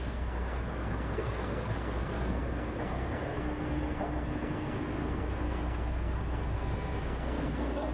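Sportfishing boat under way at sea: a steady low engine rumble under the rush of water along the hull, with wind buffeting the microphone.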